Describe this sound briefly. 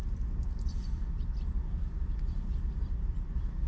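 A steady low rumble, with faint scattered soft clicks from puppies suckling.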